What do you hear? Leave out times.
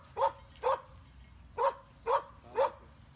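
A dog barking.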